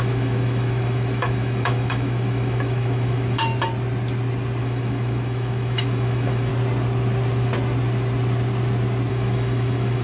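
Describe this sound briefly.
Sliced garlic sizzling in hot cooking oil in a pot, stirred with a wooden spatula that clicks against the pan now and then, over the steady hum of a kitchen fan.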